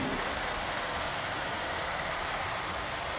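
Heavy rain pouring down steadily, an even hiss with no breaks.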